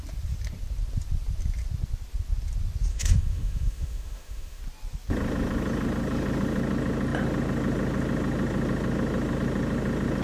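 Low, uneven rumbling with a couple of sharp clicks, then, from about halfway through, a vehicle engine idling steadily close by.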